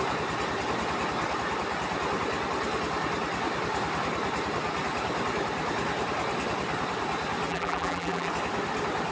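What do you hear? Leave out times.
A trailer-mounted mobile rice mill running steadily: its engine drives the huller and polisher by belt while grain is fed through, giving a continuous rattling mechanical din.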